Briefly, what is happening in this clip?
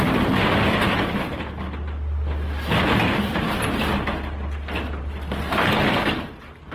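Corrugated metal roll-up door of a portable storage container being unlatched and raised by hand, rattling in several loud surges over a low rumble.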